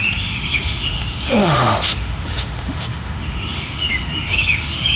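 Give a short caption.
A dense chorus of chirping night insects, with four short grunting exhales that fall in pitch, from a man doing push-ups.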